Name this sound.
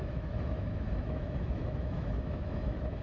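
freight train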